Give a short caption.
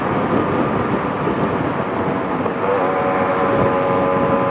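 Yamaha RX two-stroke single-cylinder motorcycle engine running at steady high revs at highway speed, with wind and road noise.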